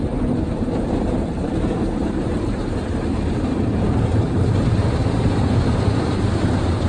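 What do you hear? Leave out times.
Automatic car-wash machine's rotating brushes scrubbing the car with water, heard from inside the cabin.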